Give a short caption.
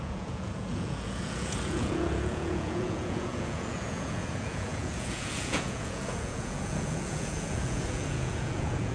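Road traffic with a heavy articulated lorry passing close by.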